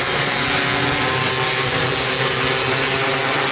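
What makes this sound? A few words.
race car engine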